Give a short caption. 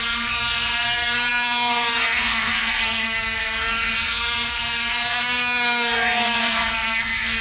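Small two-stroke glow engine of a control-line model airplane running in flight.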